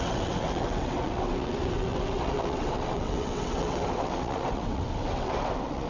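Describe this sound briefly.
Fukuoka City Subway 1000N series electric train pulling out of an underground station.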